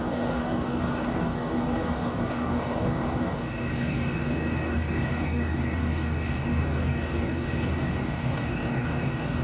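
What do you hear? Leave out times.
Steady jet engine roar heard inside the cabin of a Boeing 737-800, from its CFM56-7B turbofans, with a deep rumble and a thin high whine over it. The tone of the whine changes abruptly a few times.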